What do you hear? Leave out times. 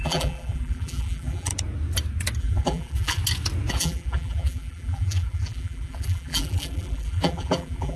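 Large adjustable wrench clicking and clinking against the fill plug of a semi truck's differential as the plug is tightened. Scattered sharp metal clicks.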